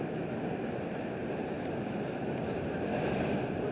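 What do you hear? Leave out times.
R142 subway car running along the track, a steady rumble heard from inside the car.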